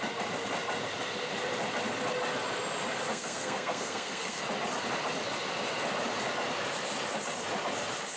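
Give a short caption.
Electric train passing close: a JR rapid-service electric multiple unit running by on the JR Kobe Line.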